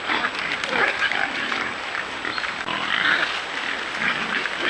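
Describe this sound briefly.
A sounder of wild boar foraging through dense undergrowth.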